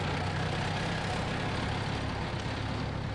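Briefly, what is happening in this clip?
Tractor diesel engines running under load while pulling ploughs.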